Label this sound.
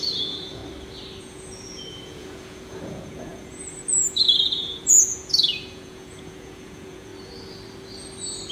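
bird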